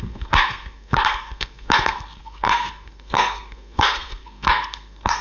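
Bubbles of a heart-shaped silicone pop it fidget toy being pressed in one at a time: about ten sharp pops, evenly spaced about two-thirds of a second apart.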